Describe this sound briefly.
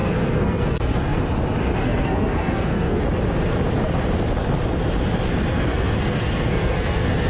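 Riding in an open golf cart at speed.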